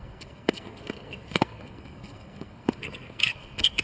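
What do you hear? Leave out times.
Tennis rally on an outdoor hard court: sharp knocks of the ball off racket strings and court surface, mixed with scraping shoe scuffs as the player runs.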